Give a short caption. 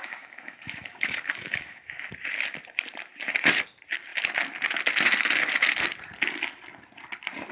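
A dog tearing wrapping paper off a present, in irregular spells of crinkling, rustling and ripping paper.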